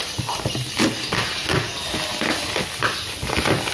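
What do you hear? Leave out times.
Black bubble-wrap parcel packaging being cut with a knife and torn open by hand, crackling and crinkling in irregular sharp snaps.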